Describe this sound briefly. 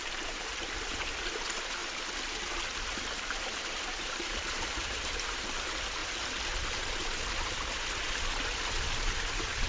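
Water running steadily, like a stream or trickle.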